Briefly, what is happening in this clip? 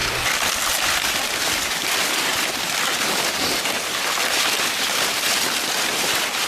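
Dry corn leaves and stalks rustling and crackling as people push through a standing cornfield on foot, along with their footsteps.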